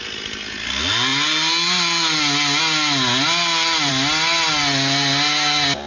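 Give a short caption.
Two-stroke Stihl chainsaw revving up and down again and again.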